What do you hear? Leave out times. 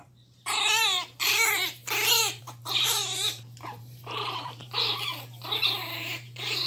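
Miniature pinscher puppies play-growling as they tug at a rag toy between them: a long string of short growls.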